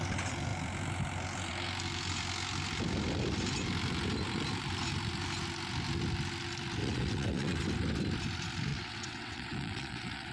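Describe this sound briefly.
Mahindra 415 tractor's diesel engine running steadily under load while its rear-mounted rotavator churns the soil.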